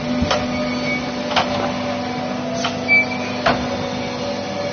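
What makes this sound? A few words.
hydraulic press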